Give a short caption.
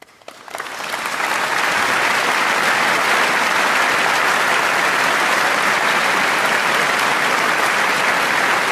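Concert-hall audience applauding.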